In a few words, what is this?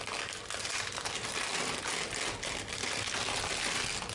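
plastic wrap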